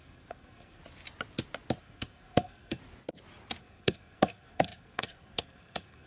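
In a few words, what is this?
campfire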